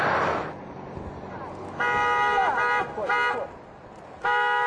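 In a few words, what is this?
car horn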